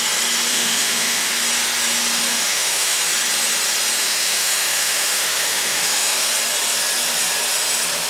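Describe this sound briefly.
Electric die grinder with a pink mounted grinding stone running against a forged steel scroll.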